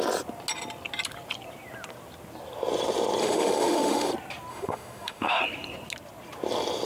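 A person slurping dinuguan broth (pork blood stew) straight from a glass bowl: two long, loud slurps, the first about two and a half seconds in and lasting about a second and a half, the second starting near the end. Light mouth clicks and chewing come before them.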